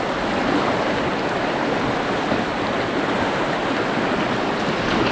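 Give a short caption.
Rushing white water of a river rapid close around a kayak, with paddle strokes splashing.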